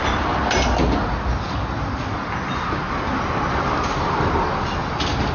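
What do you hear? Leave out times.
Steady street traffic noise.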